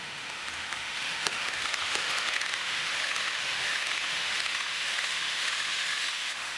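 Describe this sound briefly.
HO scale model freight train, a diesel locomotive pulling covered hoppers, rolling on the track with a steady rolling hiss of wheels on rails over a low motor hum.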